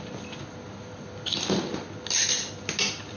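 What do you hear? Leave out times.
Handling noise: scattered plastic clicks, taps and rustles as a cordless drill's battery pack and thin jumper wires are fitted together by hand.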